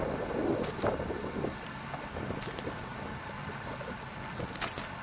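Wind rushing over the microphone of a camcorder carried on a moving bicycle, with a few sharp clicks and rattles about a second in and near the end.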